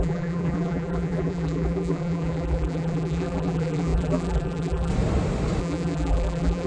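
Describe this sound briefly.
Inside a 2015 Nova Bus LFS city bus under way: steady engine and road rumble throughout.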